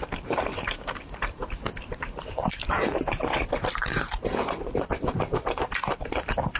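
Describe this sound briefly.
Close-miked chewing and biting of soup dumplings in chili oil: a continuous, irregular stream of mouth sounds with many short clicks.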